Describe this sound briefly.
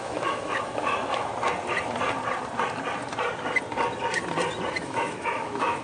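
Small-scale G-gauge model train cars rolling along the track, with rapid irregular clicking from the wheels over rail joints and short high squeaks over a steady running noise.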